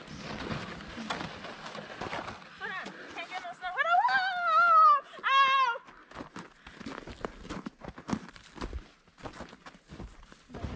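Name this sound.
people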